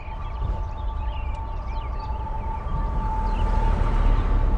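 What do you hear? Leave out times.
Downtown street ambience fading in: a low traffic rumble with birds chirping.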